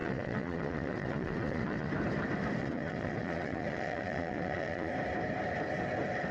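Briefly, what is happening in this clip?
Train moving along the line behind SR Q class steam locomotive 30541, heard from close by: a steady rumble and clatter of wheels on the rails, with a steady high whine over it.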